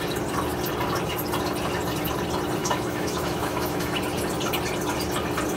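Water in an aquarium dripping and trickling steadily, with a faint low hum underneath.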